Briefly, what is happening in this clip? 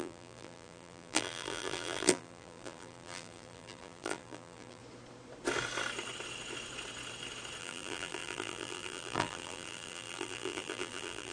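Green plastic fidget spinner.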